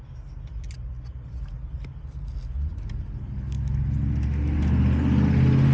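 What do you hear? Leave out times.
A car passing by.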